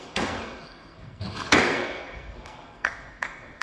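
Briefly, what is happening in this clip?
Squash rally.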